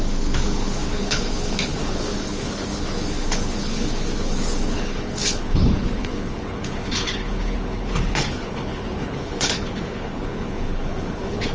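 UHF 300 stainless-steel hand capsule filling machine: its metal plates and trays clink and clank as they are swung, lifted and set down. There are about ten sharp knocks, the loudest about six seconds in, over a steady low hum.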